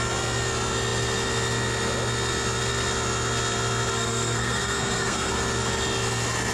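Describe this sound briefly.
Heavy scrap-handling machinery, a hydraulic material handler working a grapple over a scrap shear, running steadily.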